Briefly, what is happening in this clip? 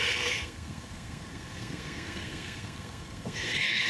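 A person breathing audibly during slow yoga movement.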